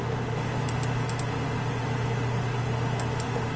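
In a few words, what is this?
computer mouse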